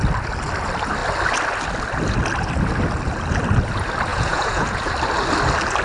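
Small choppy waves washing and breaking onto a stony shore, with wind buffeting the microphone in irregular low gusts.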